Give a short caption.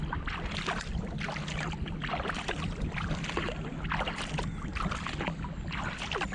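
A kayak being paddled over calm water: a steady wash of water along the hull, broken by many small, irregular splashes and drips from the paddle strokes.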